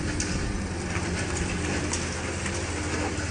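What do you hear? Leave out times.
High-reach demolition excavator running steadily while its attachment crunches reinforced concrete, with crackling and clattering of debris falling.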